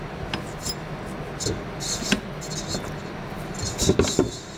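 Metal dough hook clinking and scraping against a stainless-steel stand-mixer bowl as sticky pizza dough is pulled off it by hand, with a quick cluster of clinks near the end, over a low steady hum.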